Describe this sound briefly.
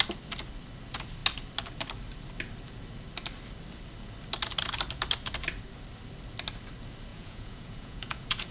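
Typing on a computer keyboard.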